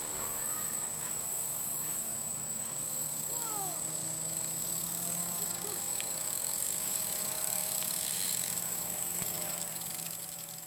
Meramec Landing Park, Valley Park, Missouri, USA - Meramec Landing Park
Afternoon at the Meramec River in Valley Park. Boat passing on river. Boat's wake on river bank. Insects and birds. R/C plane overhead. Dog grunting. Bike freewheeling. Voices.
Missouri, United States of America